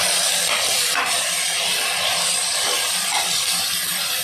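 Steel ladle stirring sliced snake gourd sautéing in hot oil in an aluminium pot: a steady sizzle, with the ladle clinking sharply against the pot twice about a second in and scraping more lightly after.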